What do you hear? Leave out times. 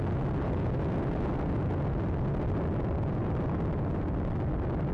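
Space Shuttle Atlantis's solid rocket boosters and three main engines during ascent: a loud, steady, deep rumble of rocket noise that neither breaks nor changes.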